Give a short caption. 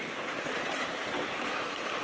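A train's cars and caboose rolling away on jointed track, wheels clicking over the rail joints. The sound fades steadily as the train recedes.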